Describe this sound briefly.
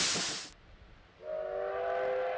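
Steam whistle of the C12-class tank locomotive C12 66 sounding a chord of several tones in two long blasts.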